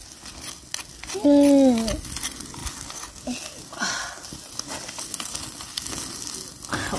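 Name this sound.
handling noise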